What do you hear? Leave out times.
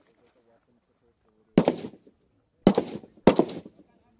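Seven single shots from an AK-pattern rifle, fired one at a time at uneven intervals.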